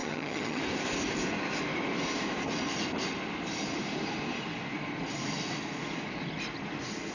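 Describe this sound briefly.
Passenger train hauled by a PKP Intercity electric locomotive rolling past on the track, its wheels clicking over the rail joints. The noise fades gradually as the train draws away.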